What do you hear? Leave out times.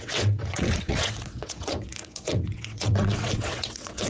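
Hands kneading, squeezing and stretching glossy slime with small beads mixed in, making wet squelches and many short sticky clicks and pops at an uneven pace.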